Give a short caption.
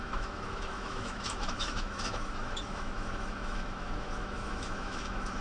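2006 John Deere 310SG backhoe's four-cylinder diesel engine running under way, heard from inside the cab.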